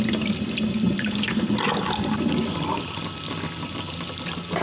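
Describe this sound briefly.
Kitchen tap running into a stainless steel sink while hands rub a chicken egg under the stream, with splashing and small knocks.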